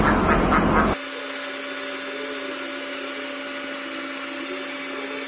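A steady mechanical whine with two held tones and a hiss above them, from the drive of a high-speed-rail girder transporter-erector running as the machine moves forward. It comes in abruptly about a second in, after a rapid run of short repeated sounds, about four a second.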